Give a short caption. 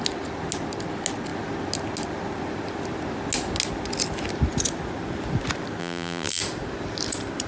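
Lock pick and tension wrench working the pins inside a Blossom 50mm padlock: small metallic clicks and scrapes at an irregular pace.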